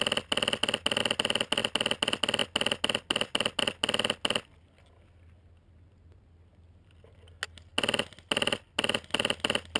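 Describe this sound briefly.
A PolarStar high-pressure-air airsoft rifle firing close by.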